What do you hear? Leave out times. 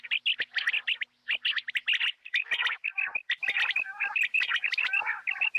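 Common quail calling.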